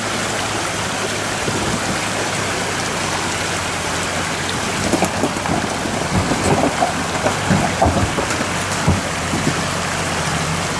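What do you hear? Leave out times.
Off-road SUV engines running at low revs as the vehicles crawl up a rocky stream bed, over the steady rush of the mountain stream. Scattered knocks and splashes break through now and then.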